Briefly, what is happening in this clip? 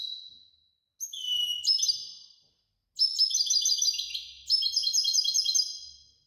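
European goldfinch singing in a cage.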